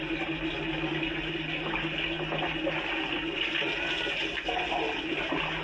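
Bucket bath: water scooped with a plastic mug from a large tub and poured over a person's head, splashing onto the floor, over a steady rush of water.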